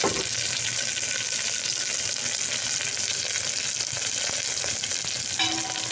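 Sliced onion, ginger, cumin and whole spices sizzling in hot ghee in a pressure cooker, a steady crackling sizzle of the onions starting to fry. A single brief knock comes just under half a second in.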